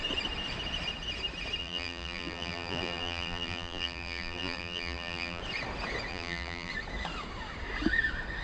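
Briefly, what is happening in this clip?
Fishing reel and line whining while a long cast is reeled in: a high, wavering squeal that holds steady.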